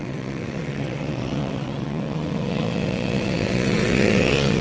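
An engine running with a steady hum, growing louder through the second half as the vehicle approaches.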